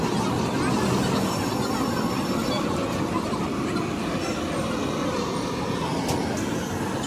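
Handheld gas blowtorch, fed by hose from a gas cylinder, burning steadily with a continuous rushing noise as it melts cheese, over busy street background noise.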